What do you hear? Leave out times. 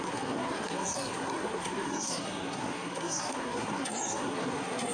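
Steady street noise with an electric tram rolling away, while small birds chirp again and again over it in short, high, falling notes.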